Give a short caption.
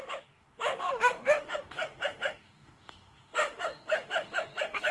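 Young dogs barking in rapid volleys.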